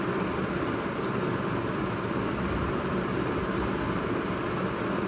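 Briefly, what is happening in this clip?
Steady low rushing background noise with no distinct events.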